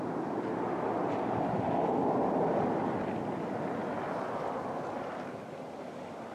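Wind rushing over the camera microphone: a steady noisy rush that swells about one and a half to two and a half seconds in and then eases off.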